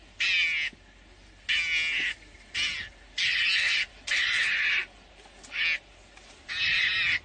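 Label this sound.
animal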